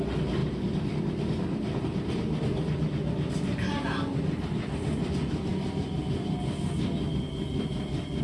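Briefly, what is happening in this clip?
Kawasaki/Sifang C151A metro train running and slowing into a station, heard inside the carriage: a steady rumble of wheels on rail, with the knocking of its badly flat-spotted wheels.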